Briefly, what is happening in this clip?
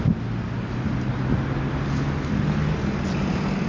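Freight train in a station.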